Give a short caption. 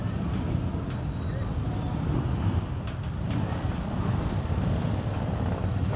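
Harley-Davidson V-twin motorcycles rumbling steadily as they ride past at low speed.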